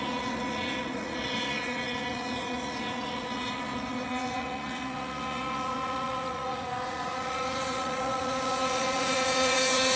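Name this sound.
RC boat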